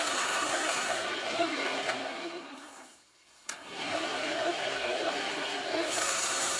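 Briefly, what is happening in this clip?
Small benchtop wood lathe running with a steady motor hum while a turning chisel cuts the spinning wooden spindle, a continuous scraping, shaving sound that grows and eases with the cut.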